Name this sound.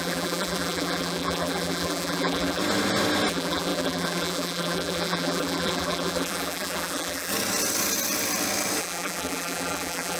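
drill press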